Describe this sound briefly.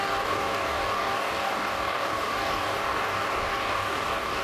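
Steady hum and hiss of a light aircraft's headset intercom audio feed, with several fixed tones and the RV-9A's engine muffled beneath it, unchanged throughout.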